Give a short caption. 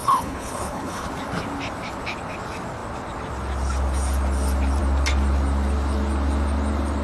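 Six-week-old Alaskan Malamute puppies playing.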